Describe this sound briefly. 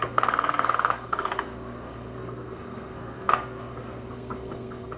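A cat batting at a motorised Undercover Mouse toy: scattered light taps and clicks on its nylon skirt.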